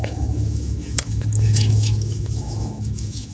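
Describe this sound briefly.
Hand-tool work on a transmission-mount bolt: scattered metallic clicks and clinks of a wrench and a 14 mm bolt being worked and handled.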